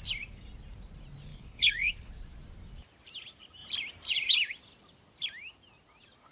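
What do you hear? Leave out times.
Small songbirds chirping.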